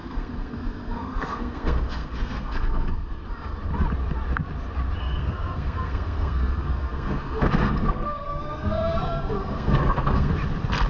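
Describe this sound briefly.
Water sloshing and splashing around a log flume boat as it floats through the flume's water channel, over a steady low rumble.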